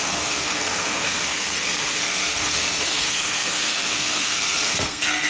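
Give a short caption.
Plasma cutter torch on a homemade CNC table cutting metal.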